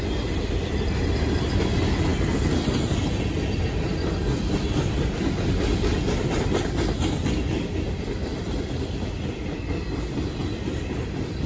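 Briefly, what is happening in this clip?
Boxcars of a CSX local freight train rolling past at close range: a steady rumble of steel wheels on rail with clacking over the rail joints.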